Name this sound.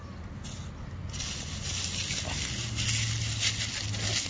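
rustling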